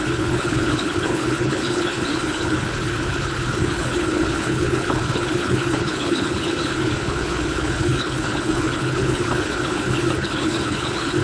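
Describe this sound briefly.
Voron V2.4 3D printer printing at high speed: the stepper motors of its CoreXY gantry hum, their tone shifting with each quick move, over the steady whir of its cooling fans.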